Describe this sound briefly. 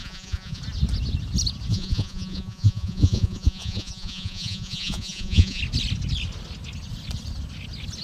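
Outdoor ambience with birds squawking and chattering in quick, irregular calls over a steady low rumble.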